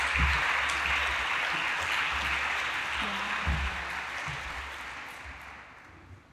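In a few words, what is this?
audience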